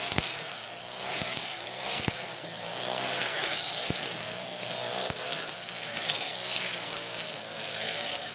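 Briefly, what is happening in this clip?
iPower EH40 four-stroke backpack brush cutter running with a nylon-line trimmer head while cutting weeds; the engine pitch rises and falls as the throttle is worked, with scattered sharp ticks.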